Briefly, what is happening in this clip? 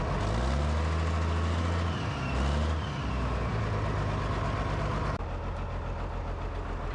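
Caterpillar 977K track loader's diesel engine running, its pitch rising and falling several times as it is throttled up and down while the machine drives on its tracks.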